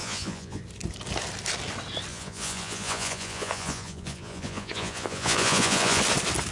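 Paper gift bag and tissue paper rustling and crinkling as a dog noses and paws at it, with scattered small taps and a louder stretch of rustling near the end.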